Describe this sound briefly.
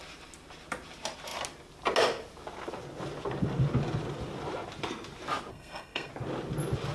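Scattered clicks, knocks and rustles of a paper pianola roll being handled and fitted into the player piano's spool box.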